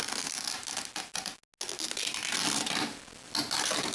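Fiberglass strapping tape being pulled off its roll and wrapped tightly around a shaft: a dense crackling peel of adhesive tape, cutting out briefly about one and a half seconds in, with a sharp click near the end.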